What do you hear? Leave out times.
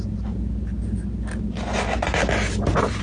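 A picture-book page being turned.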